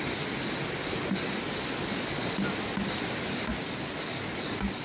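Five sharp knocks at uneven intervals over a steady chorus of insects.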